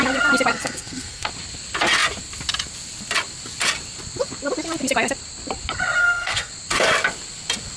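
Stainless steel bowls and a serving spoon clanking sharply a few times as scrambled eggs are dished out, the loudest knocks about two seconds in and near the end. Chickens cluck in short bursts between them over a steady high-pitched drone.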